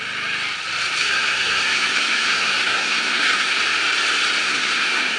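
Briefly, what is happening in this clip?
ATV engine running under a rider on a muddy trail, revving up and easing off as the throttle changes.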